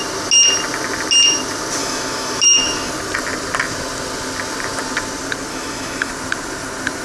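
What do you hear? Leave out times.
Electric hob's touch-control panel beeping as its settings are tapped.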